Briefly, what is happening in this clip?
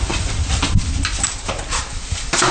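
Power drill driving screws into a kitchen cabinet.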